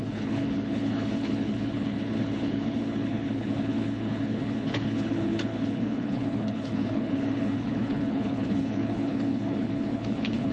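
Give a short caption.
Bobcat E42 mini excavator's diesel engine running steadily under working load, with a few faint clicks and knocks from the machine.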